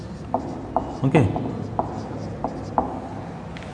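Marker pen writing on a whiteboard: a string of short, sharp strokes and taps of the tip as a word is written out, ending before the last second.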